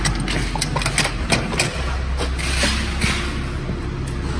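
Light metallic clicks and knocks from a steel battery module hanger being set and hooked onto Kia EV6 battery modules, about a dozen in the first two seconds and fewer after, over a steady low hum.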